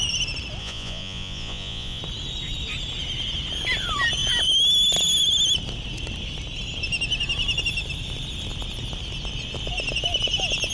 United States Minor Outlying Islands - Laysan albatross dancing ...
Laysan albatross dancing ... Sand Island ... Midway Atoll ... bird calls ... canaries ... open lavalier mics on mini tripod ... background noise ...
13 March 2012, 18:57